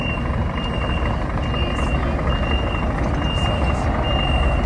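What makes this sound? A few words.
reversing alarm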